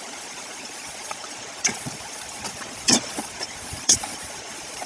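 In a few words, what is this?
eagle wings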